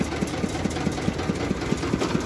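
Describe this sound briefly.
Engine-driven sugarcane juice crusher running steadily, its small engine beating out a rapid, even knocking rhythm as the iron rollers and gears turn.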